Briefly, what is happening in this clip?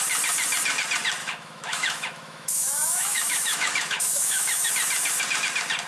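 Airless paint sprayer at work.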